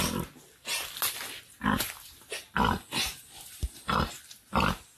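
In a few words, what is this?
pig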